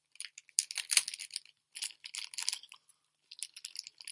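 Thin clear plastic bag crinkling and crackling in the hands as it is pulled and torn at to get the part out, in irregular bursts.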